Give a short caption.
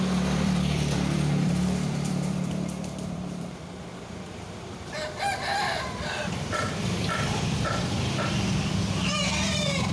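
Motorcycle and car traffic passing on a street, engines running.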